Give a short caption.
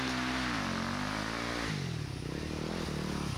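A 2021 Yamaha YZ250F dirt bike ridden hard. Its 250cc single-cylinder four-stroke engine revs up and drops back over and over as the throttle is opened and closed.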